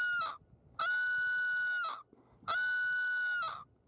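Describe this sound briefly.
A hunter's predator call blown in seven high, squalling distress cries: two short ones.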